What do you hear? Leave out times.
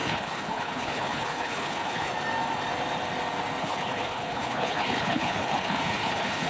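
Large sawmill band saw running and cutting red meranti timber: a steady sawing noise with faint high-pitched tones that come and go.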